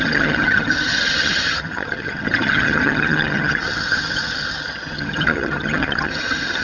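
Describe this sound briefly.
Scuba diver breathing underwater through a regulator.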